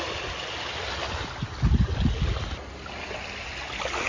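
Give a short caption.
Small waves washing in over the shore, swelling and falling back.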